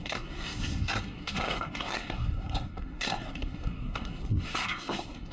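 Steel shovels and a pick striking and scraping stony, gravelly soil as several people dig at once. Irregular clinks and scrapes come about one or two a second, metal on rock.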